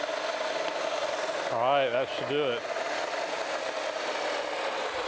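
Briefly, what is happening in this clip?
Radial drill press running at 1425 RPM, a number 25 drill bit boring a deep tap-drill hole into a cast iron casting: a steady hum with a rasping cutting noise.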